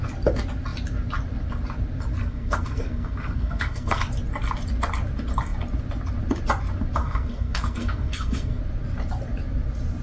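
Jindo dog chewing a dried elephant fish tail, with many irregular crunches and cracks, several a second.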